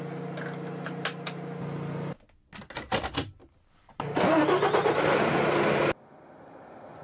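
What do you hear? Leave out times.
Mercedes-Benz Future Truck 2025 heard from the cab.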